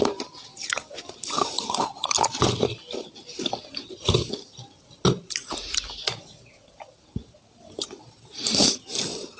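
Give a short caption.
A person biting and chewing hard, brittle pieces close to the microphone.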